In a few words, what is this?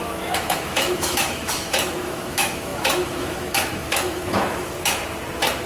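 knocking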